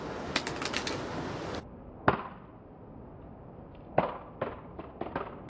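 A Samsung Galaxy Note 2 dropped on its side hits concrete: a sharp crack at the start, then a few lighter clacks as it bounces. A single louder hit comes about two seconds in, and a quick run of small clicks near the end as the phone skids and tumbles to rest.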